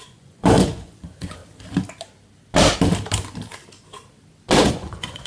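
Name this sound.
water bottle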